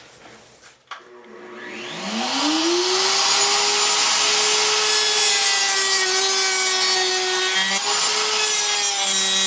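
Table-mounted router switching on about half a second in, its whine climbing in pitch as the motor spins up, then running steadily at high speed while a pine block is fed past the roundover bit.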